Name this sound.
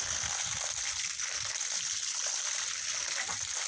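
pouring water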